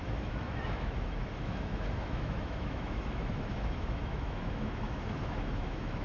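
Steady low rumble of city traffic and the tram itself, heard from on board a Hong Kong double-decker tram standing at a busy junction, with a few faint clicks near the start.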